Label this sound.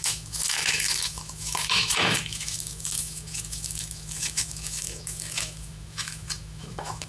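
slime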